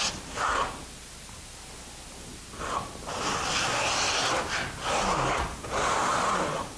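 Steel trowel scraping over fiberglass mesh as it is pressed into wet EIFS base coat: two short strokes near the start, then several longer strokes from about two and a half seconds in.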